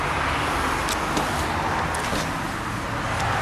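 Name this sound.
car door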